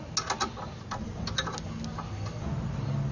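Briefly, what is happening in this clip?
Hand ratchet wrench clicking and metal tools clinking while the rear brake caliper bolts are broken loose. Sharp, irregular clicks.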